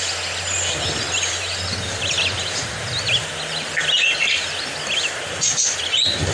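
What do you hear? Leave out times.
A group of budgerigars chirping and chattering.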